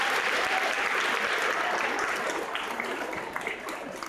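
Audience applauding, then dying away over the last two seconds into a few scattered claps.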